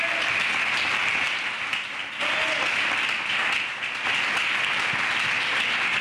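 Audience applauding steadily, with two brief dips in the clapping.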